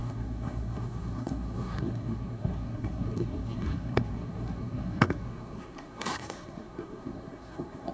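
Baby goats' small hooves and a dog's claws tapping and skittering on a hardwood floor as they play, with a couple of sharper clicks about four and five seconds in. A steady low hum runs underneath.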